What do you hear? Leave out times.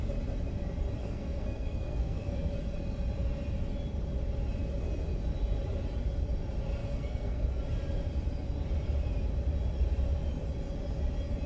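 BNSF freight train of covered hopper cars rolling past, a steady rumble of cars and wheels on the rails, with a steady ringing tone running underneath.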